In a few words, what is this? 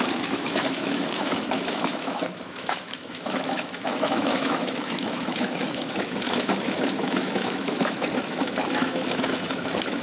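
toy car wheels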